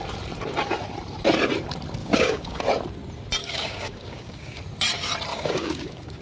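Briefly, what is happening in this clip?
A long wooden paddle stirring raw chicken pieces into thick masala paste in a large iron kadai over a low frying sizzle, with irregular scrapes and knocks against the pan.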